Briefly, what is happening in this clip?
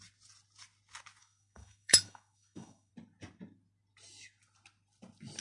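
Handling of Zippo windproof lighters and their packaging.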